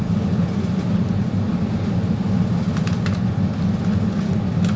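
Steady low hum throughout, with a few light clicks of a screwdriver and tools on a laptop's metal and plastic casing, about three seconds in and again near the end.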